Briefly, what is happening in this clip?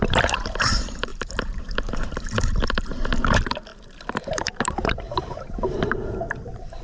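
Underwater sound picked up by a camera held below the surface over seagrass: muffled water movement and gurgling, peppered with many small clicks and crackles.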